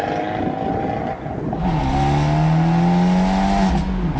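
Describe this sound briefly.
Abarth 124 Spider's turbocharged 1.4-litre four-cylinder accelerating hard through its sport cat and cross-pipe exhaust, with turbo whistle.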